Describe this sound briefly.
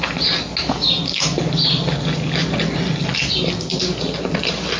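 Close-miked chewing with the mouth closed.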